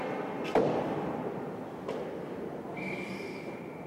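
A loud, sharp bang about a second in, echoing in a large hall, followed by a fainter knock and then a steady high tone lasting about a second near the end, over continuous background noise.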